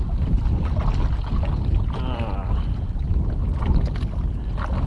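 Wind rumbling steadily on an action camera's microphone on an open boat, with a few light clicks and knocks from handling a fishing rod and reel. A brief wavering cry sounds about two seconds in.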